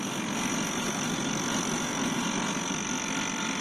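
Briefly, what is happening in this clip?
Homemade waste-oil furnace burner running hard: a steady rush of flame and forced air, with a constant whine from the air blower feeding it.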